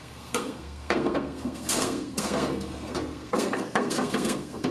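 Hammer blows on 18-gauge steel sheet metal, a quick run of taps in several short bursts, flattening a welded-in panel that welds are holding off the panel beneath.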